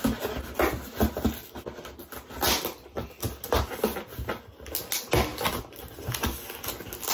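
A cardboard shipping box being opened by hand: fingers pick at the tape on the top flap and scrape across the cardboard, with several irregular sharp knocks and taps. The loudest come about a second in, near 3 and 5.5 seconds, and near the end.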